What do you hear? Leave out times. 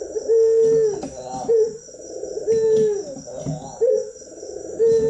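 Barbary dove (ringneck dove) cooing in its bowing display.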